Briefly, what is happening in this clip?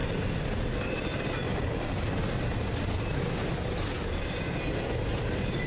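Loaded double-stack intermodal well cars rolling past close by: a steady rumble of steel wheels on rail, with faint high wheel squeals coming and going.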